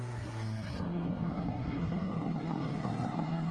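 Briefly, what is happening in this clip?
Semi truck's diesel engine working hard under load while pulling a sled, with a high turbo whistle climbing and holding.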